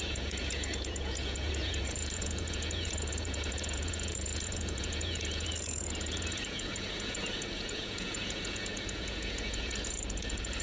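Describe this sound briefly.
Insects chirring steadily in high, fast trains of clicks, the sound of crickets or grasshoppers stridulating in summer vegetation.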